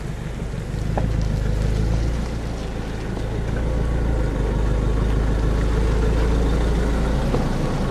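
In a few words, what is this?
motorhome engine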